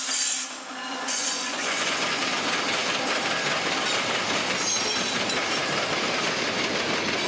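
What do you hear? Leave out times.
Diesel locomotive horn on a CSX coal train, blown as a chord of several notes.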